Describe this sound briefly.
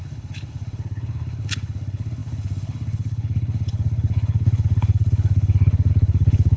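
An engine running steadily with a low hum.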